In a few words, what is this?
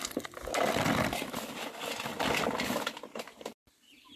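rustling sack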